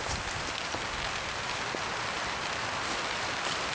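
Rain hitting a tarp overhead: a steady, even hiss with a few faint taps.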